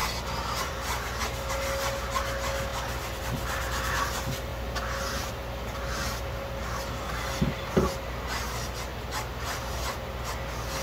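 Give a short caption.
Soft scratchy strokes of paintbrushes spreading acrylic paint on canvas, over a faint steady hum.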